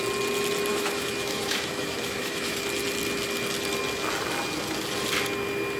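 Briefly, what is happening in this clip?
Upright vacuum cleaner running with a steady motor hum and a thin high whine as it is pushed back and forth over a rug. A few sharp clicks and light crunches come through as grit and debris are sucked up.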